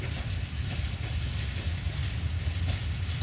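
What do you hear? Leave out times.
Open freight wagons rolling past on the rails: a steady low rumble of wheels on track, with light clicks over the rail joints.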